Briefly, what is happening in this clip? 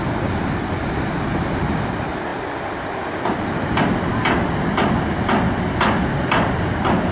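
Steady rushing roar of Niagara's Horseshoe Falls heard close to the brink.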